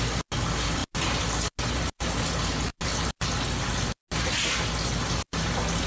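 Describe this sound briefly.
Breaded catfish deep-frying in hot oil: a steady, faint sizzle and crackle.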